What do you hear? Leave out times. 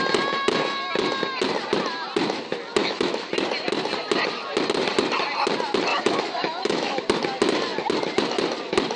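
Fireworks display.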